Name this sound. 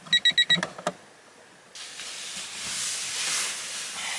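alarm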